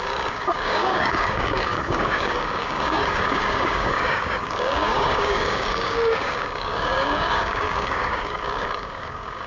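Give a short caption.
Talaria XXX electric dirt bike ridden over rough ground: the electric motor's whine rises and falls with the throttle over the chain drive and knobby tyres on dirt. Sharp knocks and rattles from bumps come now and then.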